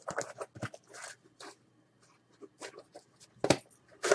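A cardboard shipping box being cut open with a knife and pulled apart: a run of short scrapes, rustles and taps, with sharper clicks near the end.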